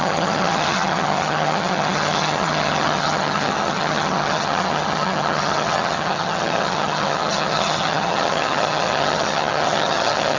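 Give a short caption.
Heavy diesel engines of a tracked excavator and an AEC Mercury dump truck running steadily together while the excavator digs and loads spoil into the truck's tipper body.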